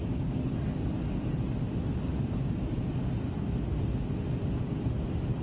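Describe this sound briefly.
Cabin noise inside an Airbus A321neo in flight: a steady low rumble of airflow and its Pratt & Whitney PW1100G geared turbofan engines, with two steady hums running through it.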